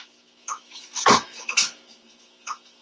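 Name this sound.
clock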